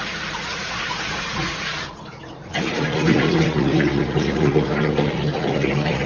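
Shower running behind a closed curtain, a steady spray of water. About two seconds in the hiss dips for under a second, then comes back fuller and lower.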